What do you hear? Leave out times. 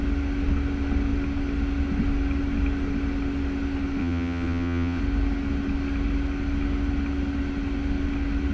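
The twin Pratt & Whitney PT6A turboprop engines and propellers of a Piper PA-31T Cheyenne II are running at taxi power, heard inside the cockpit. They make a steady drone with one constant hum over a low rumble.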